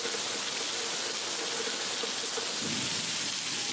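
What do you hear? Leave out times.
Heavy tropical wet-season downpour, a dense steady hiss of rain pouring onto surfaces.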